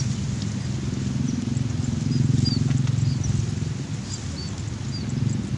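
A steady low pulsing drone, with faint short high chirps of small birds scattered throughout.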